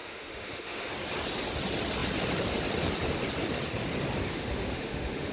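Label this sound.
wind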